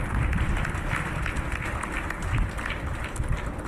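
An audience applauding, many hands clapping.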